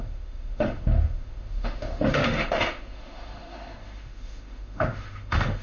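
Kitchen handling clatter: several knocks and clacks of a cutting board, dishes and a spoon being handled and set down, the loudest about a second in and a quick run of clacks near the end, over a low steady hum.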